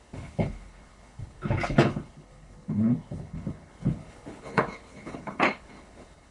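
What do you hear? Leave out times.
Irregular knocks and clatters of wood, metal and plastic on a wooden workbench as frame pieces, a metal speed square, a plastic set square and bar clamps are picked up, shifted and set down.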